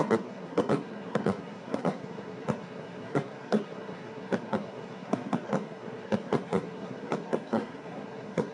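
LDR-controlled avalanche oscillator firing irregular sharp clicks, often in pairs, over a steady hiss. The light sensor sees almost nothing, so the oscillator fires only sparsely. The clicks stop about a second before the end, leaving only the hiss.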